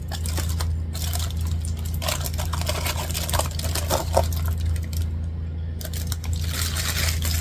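Aluminium foil being unwrapped from corn on the cob and crumpled, an irregular run of crackling, rustling crinkles with a few sharper clicks, over a steady low hum.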